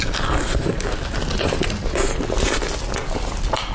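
Close-miked chewing and mouth sounds from eating a sugar-dusted, cream-filled bun, with irregular clicks and crackles.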